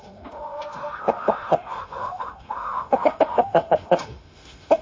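Chicken clucking: a drawn-out, wavering call in the first couple of seconds, then a quick run of short, sharp clucks about three seconds in, and two more near the end.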